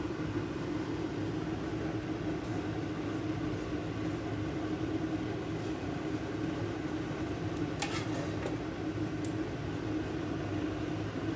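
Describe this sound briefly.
Noodles and sauce sizzling steadily on a hot sizzling plate as sauce is ladled over, with a steady low hum underneath.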